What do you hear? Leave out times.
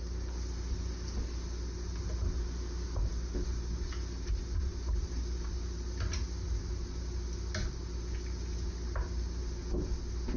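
Bacon frying in hot grease in an electric skillet: a steady sizzle, broken by a few short light clicks and taps as the strips are handled and turned with metal tongs.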